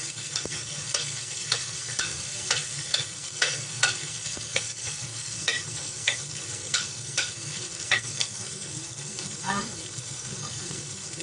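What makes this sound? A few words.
stir-frying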